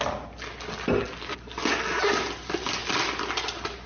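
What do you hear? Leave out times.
Plastic packaging around a raw whole chicken crinkling and rustling as it is snipped with kitchen scissors and pulled off, with knocks as the bird is set into a slow cooker's crock.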